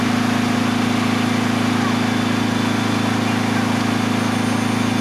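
Fire engine's diesel engine running steadily while it pumps water to the hose streams, a constant low drone under an even rushing hiss.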